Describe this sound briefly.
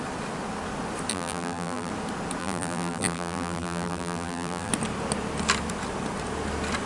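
Light, irregular clicks and taps of a small die-cast model car being handled in the fingers and set down on a table, over a steady hiss.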